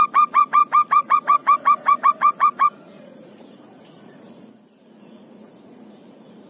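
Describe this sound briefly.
Zebra dove (perkutut) cooing.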